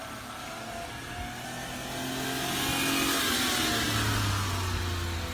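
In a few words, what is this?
truck engine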